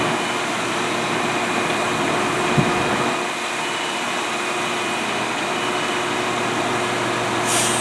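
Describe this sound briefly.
Irish Rail 22000 class diesel multiple unit standing at the platform with its underfloor diesel engines idling, a steady hum with a few held tones.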